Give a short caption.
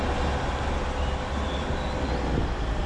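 River water rushing over rocks.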